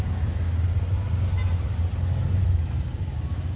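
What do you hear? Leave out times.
City street traffic: a steady low engine rumble from motorcycles and motorcycle tricycles moving slowly close by.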